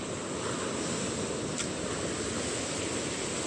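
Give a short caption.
Ocean surf washing up the beach and foaming through the shallows, a steady rushing noise with wind on the microphone.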